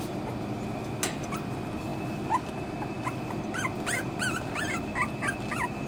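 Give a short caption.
Young puppies whimpering and yipping in short, high cries.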